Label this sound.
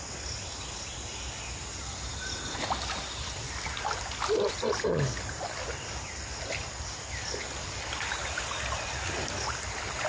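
water splashing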